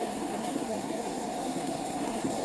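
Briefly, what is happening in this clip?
Steady hum of a small motor, its several tones drifting slowly upward in pitch.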